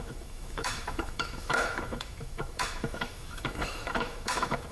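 Outboard propeller shaft being worked by hand into the lower-unit gearcase, giving irregular light metal clicks and taps, with a few sharper clicks about a second apart.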